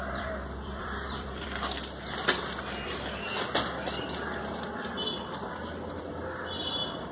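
Clear plastic bag rustling and crinkling as small rotary-tool accessories are handled, with a few sharp clicks, the loudest about two and three and a half seconds in.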